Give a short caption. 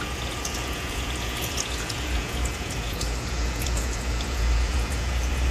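Water from small floating solar fountain jets splashing and trickling back onto an aquarium's surface in a steady patter of fine drips, with a low rumble underneath.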